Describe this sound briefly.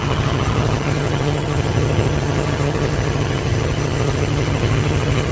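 Fishing boat's engine running with a steady, loud low drone.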